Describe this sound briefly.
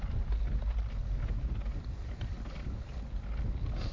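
Wind buffeting the microphone of a camera riding along on a mountain bike, a steady heavy rumble, with scattered clicks and rattles of the bike over rough ground.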